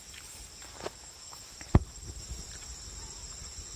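A steady, high-pitched chorus of forest insects chirring on two even tones, with one sharp click about two seconds in and a few soft knocks.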